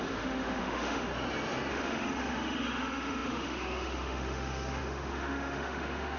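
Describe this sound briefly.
City bus engine, an Orion V, pulling away from a stop.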